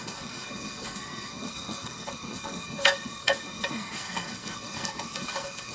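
Bernzomatic TS8000 propane torch flame hissing steadily on an aluminum pipe, while a thin steel rod stirs and scrapes the molten brazing puddle. A few sharp metallic ticks come a little past halfway as the rod taps the pipe.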